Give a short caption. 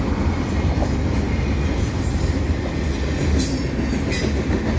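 Container cars of a double-stack freight train rolling steadily over a steel railway bridge, with a continuous rumble and scattered wheel clicks. There are a few brief faint squeals in the later part.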